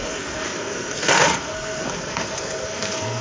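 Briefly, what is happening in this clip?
Metal clinking and knocking under a car as tools work against its underside: scattered single knocks.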